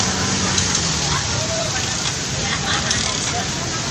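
Steady street noise from motorcycle engines running on a flooded road, with a low hum and faint voices in the background.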